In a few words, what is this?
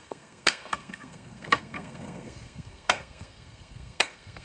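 wood chopping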